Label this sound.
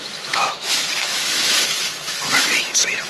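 wild turkey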